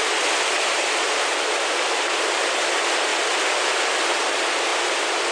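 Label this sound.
noise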